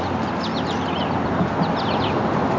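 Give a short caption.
Many small birds chirping from the lakeshore woods, quick short calls throughout, over a steady low rumble. Soft wash of water from the canoe's paddle strokes.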